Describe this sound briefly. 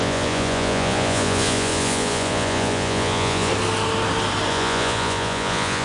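Tracked tree harvester running, its diesel engine and hydraulics working steadily as the boom and felling head move.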